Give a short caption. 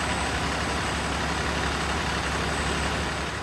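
Fire-truck diesel engines idling with a steady low hum.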